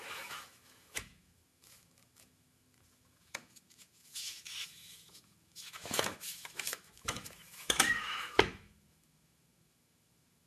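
Paper pages of a spiral-bound sketchbook being handled and turned: several bursts of rustling, the loudest in the second half, with a few sharp clicks in between.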